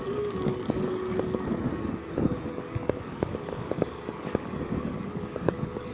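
Motorcycle running on the road, with its steady engine tone dipping slightly about half a second in, over wind and road noise. Frequent sharp knocks run through it.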